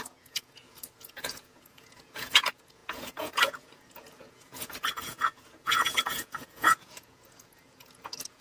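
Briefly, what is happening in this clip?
A hand squishing and mixing raw chicken pieces in a spice marinade in a bowl: wet squelching in irregular bursts.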